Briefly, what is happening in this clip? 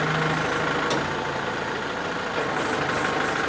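Kubota MX4800 tractor's diesel engine idling steadily while the loader's hydraulics tilt the bucket side to side, with a few faint clicks along the way.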